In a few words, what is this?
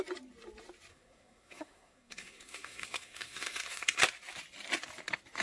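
paper filter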